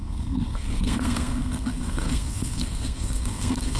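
Handling noises of a landing net holding a freshly netted rainbow trout being lifted onto a wooden jetty: scattered light knocks and clicks over a low rumble, with one sharper click near the end.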